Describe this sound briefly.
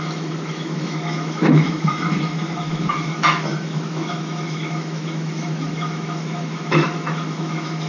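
A few scattered knocks and clinks of kitchen utensils and cookware over a steady low hum.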